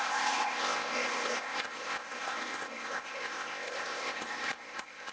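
Audience applauding and cheering, dying down sharply about five seconds in.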